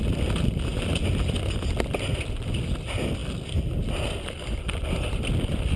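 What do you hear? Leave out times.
Downhill mountain bike ridden fast on a dirt forest trail, heard from a camera mounted on the rider or bike: a steady rumble of wind on the microphone and tyres on dirt, with frequent rattling knocks from the bike over bumps and roots.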